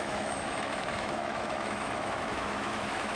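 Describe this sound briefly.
Eurocopter AS350 Écureuil helicopter hovering with a load on a long line: steady, loud beat of the main and tail rotors over the turbine engine, with a faint high whine, holding steady.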